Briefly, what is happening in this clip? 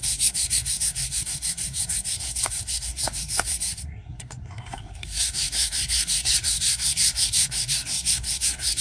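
Hand brush scrubbing a stone headstone with rapid back-and-forth strokes, stopping briefly a few times.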